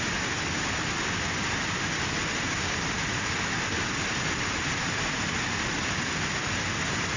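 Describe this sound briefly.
Mountain waterfall cascading over mossy boulders: a steady, even rush of falling and splashing water.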